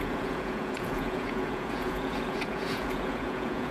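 Delta 3D printer running mid-print: a steady whirring hum with one faint steady tone and a few light ticks.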